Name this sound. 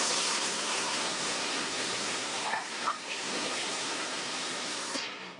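waves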